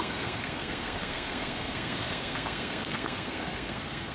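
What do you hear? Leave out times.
Steady splashing of water running into a garden pond, with a few brief sharp splashes scattered through it.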